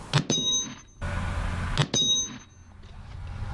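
Two shots from a .22-250 rifle, under two seconds apart, each followed at once by a brief high metallic ring as the bullet hits a 10-inch AR-500 steel gong.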